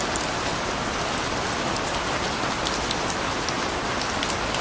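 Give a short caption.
Steady light rain: a soft, even hiss sprinkled with scattered droplet ticks.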